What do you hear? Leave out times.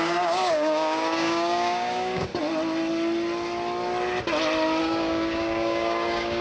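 Porsche 911 GT3 Cup race car's flat-six engine at high revs, heard from on board, its pitch stepping down and back up with gear changes.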